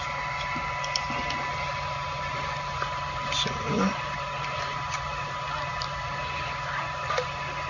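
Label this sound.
room hum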